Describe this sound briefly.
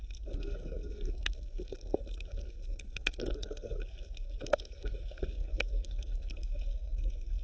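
Underwater recording.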